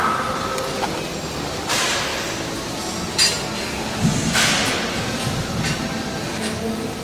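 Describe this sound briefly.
Weight-room clatter: sharp metallic clanks and clinks of barbell plates and weights, a handful of times over a steady gym background.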